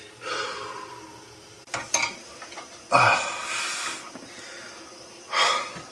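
A man's heavy, effortful breathing, three noisy breaths, as he strains with a wrench to loosen an old rusted tap fitting under a sink, with a couple of sharp clicks about two seconds in.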